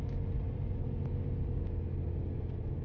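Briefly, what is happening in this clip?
A motor vehicle running: a steady low rumble with a droning engine tone that drifts slightly up and down in pitch.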